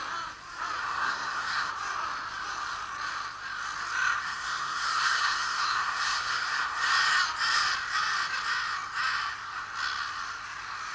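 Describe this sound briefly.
A large flock of crows cawing together.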